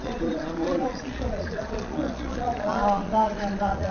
Thalgau, Austria - Walking with refugees I
A group of refugees during a walk from their camp to a church community for an afternoon coffee. This is a regular activity initiated by local volunteers when the first refugees arrived to Thalgau in summer 2015. At the beginning it was mainly Syrians, most of whom meanwhile got asylum and moved to other places, mainly Vienna. The ones remaining are mostly men from Afghanistan and Iraq, who recently got joined by a group from Northern Africa. According to Austria’s current asylum policy they barely have a chance to receive asylum, nevertheless the decision procedure including several interviews often takes more than a year. If they are lucky, though, they might receive subsidiary protection. Despite their everyday being dertermined by uncertainty concerning their future, they try to keep hope alive also for their families often waiting far away to join them some day.
During the last year, the image of refugees walking at the roadside became sort of a commonplace in Austria.